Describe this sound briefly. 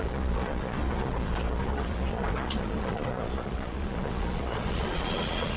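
Turnell & Odell lathe saddle being wound along the bed by hand: irregular light clicks and small metallic knocks over a low steady hum.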